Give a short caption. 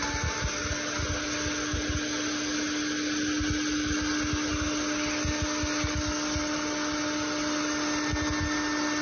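Quantum X vacuum cleaner running at full suction through its hose attachment: a steady motor whine over rushing air.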